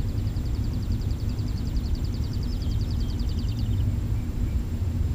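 Outdoor backyard ambience: a steady low rumble under a high, rapid trill of even chips. The trill lasts about four seconds and drops slightly in pitch at the end.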